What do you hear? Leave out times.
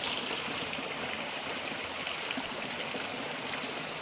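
Cold spring water gushing from spouts in a wooden barrel and splashing onto wooden decking, with one jet running into a plastic bottle being filled.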